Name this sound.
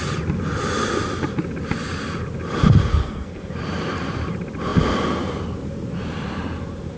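breathing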